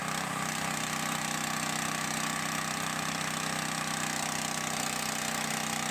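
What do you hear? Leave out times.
Fish-feed pellet extruder driven by a small engine, running steadily under load.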